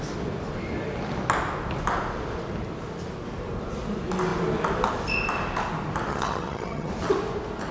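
Table tennis ball clicking off the rackets and the table during a rally: two light clicks about one and a half seconds in, then a quicker run of clicks from about halfway, and one louder knock near the end.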